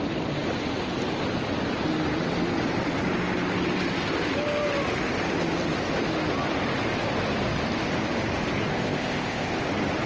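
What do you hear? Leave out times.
Mountain stream rushing over boulders and stones, a steady, even rush of water.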